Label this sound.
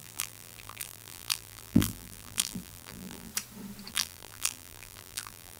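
bottle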